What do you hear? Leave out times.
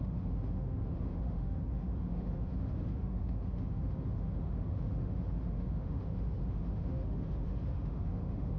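Loud, steady road and engine noise of a car driving, heard from inside the cabin.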